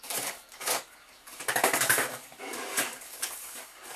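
Packaging of a fishing rod being handled and pulled open, a run of irregular rustling and scraping noises, the loudest cluster about one and a half seconds in.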